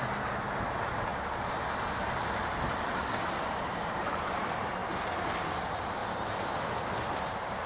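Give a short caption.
Double-stack intermodal freight train rolling away on curved track: steady noise of wheels on rail.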